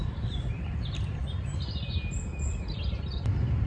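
Outdoor lakeside ambience: a steady low rumble of wind on the microphone, with birds chirping several times, including one longer thin call in the middle.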